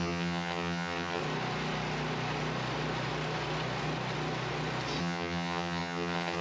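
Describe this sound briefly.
Brand-new Harbor Freight Predator 305cc single-cylinder engine on a snowblower starting for the first time.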